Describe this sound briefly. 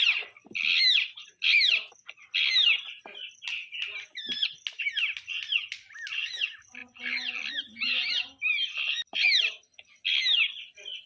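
A group of rose-ringed parakeets calling, a rapid, nearly continuous string of short, high calls, each sweeping quickly up and down in pitch.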